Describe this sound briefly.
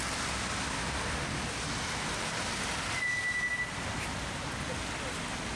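Street traffic on a wet, slushy road: a steady rumble and tyre hiss of passing vehicles.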